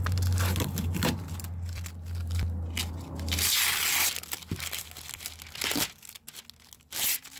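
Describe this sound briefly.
Masking tape being peeled off freshly painted truck bodywork and the tape and masking paper crumpled: irregular tearing and crinkling with sharp clicks.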